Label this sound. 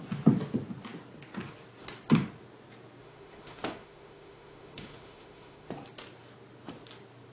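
cat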